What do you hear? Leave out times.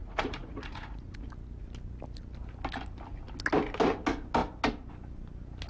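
Cooked shellfish shell being cracked and picked apart by hand: a scatter of sharp cracks and clicks.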